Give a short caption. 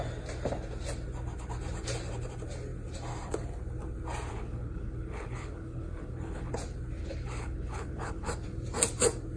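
Kitchen knife cutting and scoring the thick rind of a pomelo: faint, irregular scratchy cuts and small sharp clicks, over a steady low hum.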